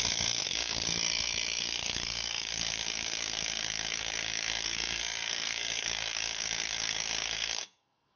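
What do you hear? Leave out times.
Ratchet wrench clicking rapidly and steadily as it backs off the nut that drew the Saab 9-3's intermediate drive shaft into its new mid-shaft bearing.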